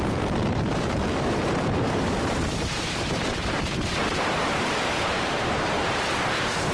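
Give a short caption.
Loud, steady wind rush on the microphone of a sport motorcycle riding at highway speed.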